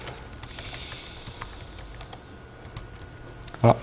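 Typing on a laptop keyboard: scattered, irregular key clicks as shell commands are entered. A man's short 'ah' near the end is the loudest sound.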